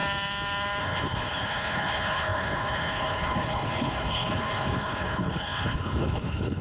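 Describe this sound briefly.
GoPed GSR 46R scooter's two-stroke engine at high revs, a buzzing whine that climbs slowly in pitch as the scooter accelerates.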